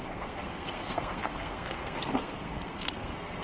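River water washing steadily around shoreline rocks, with a few faint small splashes as a salmon is held by the tail in the current to revive it before release.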